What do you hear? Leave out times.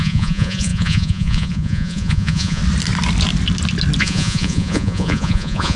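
Small splashes and drips of shallow muddy water as a goldfish is handled in a hand net and lifted out.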